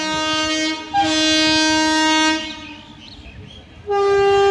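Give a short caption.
Electric locomotive's horn sounding as a WAP-4-hauled passenger train approaches.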